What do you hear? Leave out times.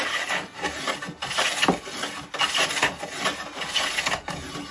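Stanley Bailey No. 27 transitional jack plane, a wooden body with an iron frame, planing a board in repeated rasping strokes and peeling off full shavings. It is a sign that the freshly sharpened, restored plane cuts well.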